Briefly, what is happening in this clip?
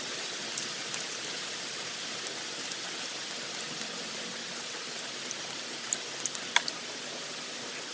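Steady rain falling as an even hiss.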